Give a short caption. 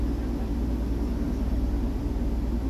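Inside a moving Class 144 Pacer railbus: its underfloor diesel engine and running noise give a steady low hum.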